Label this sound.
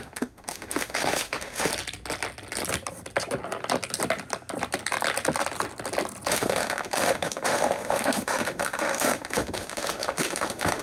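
plastic packaging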